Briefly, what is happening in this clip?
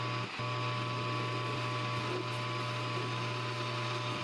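Metal lathe running steadily while its carbide-insert cutting tool turns down a metal blank, shaving off chips.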